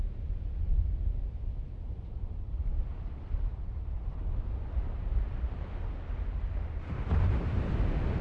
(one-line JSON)
{"title": "Silver Strand Coronado, CA, USA - Glassy Winter Surf, Silver Strand", "date": "2012-11-30 12:30:00", "description": "Chest high surf, no wind.", "latitude": "32.63", "longitude": "-117.14", "altitude": "2", "timezone": "America/Los_Angeles"}